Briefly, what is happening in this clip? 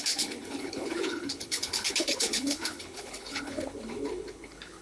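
Domestic pigeons cooing repeatedly in a loft, low humming calls.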